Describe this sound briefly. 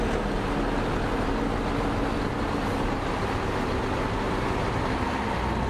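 Komatsu crawler bulldozer working, its diesel engine running under load as it pushes dirt, the engine note wavering up and down.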